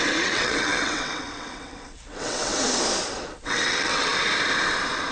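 A woman breathing slowly and deeply and audibly: three long breaths, the middle one shorter, while holding a yoga pose.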